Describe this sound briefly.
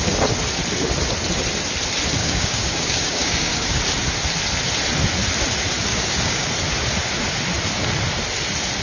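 Heavy, steady rain pouring down, with strong storm-wind gusts buffeting the microphone in a low, rumbling roar.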